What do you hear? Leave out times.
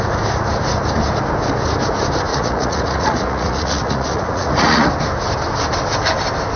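Shop vacuum running steadily with a thin high whine, its hose worked inside a sheet-metal squirrel-cage blower housing.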